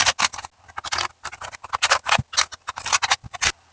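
Scattered light plastic clicks and scrapes from a smoke and carbon monoxide alarm's housing being handled to take its batteries out, with one sharp click near the end.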